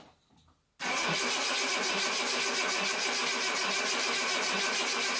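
1975 Jaguar XJ6's straight-six engine cranked over on the starter motor with the throttle wide open, for a wet compression test on cylinder six. It starts suddenly about a second in and keeps up a steady, even beat.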